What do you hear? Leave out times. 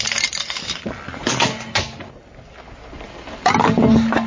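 A car tyre crushing small objects one after another, with crackling and crunching.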